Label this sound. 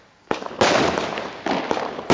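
firework cake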